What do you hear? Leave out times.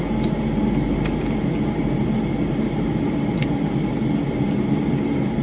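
Irregular small clicks and crackles of shells being broken up by hand and eaten at a table.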